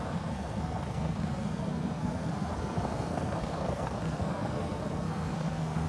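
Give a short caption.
Medical transport helicopter lifting off.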